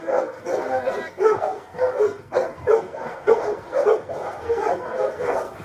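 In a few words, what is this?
dog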